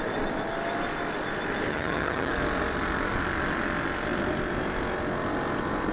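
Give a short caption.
RC model steam speedboat running fast, its high-pressure steam engine and burner making a steady, noisy hiss.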